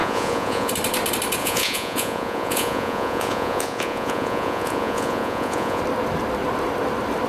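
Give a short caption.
Mountain bike chain and drivetrain being handled while a 10-speed quick link is fitted.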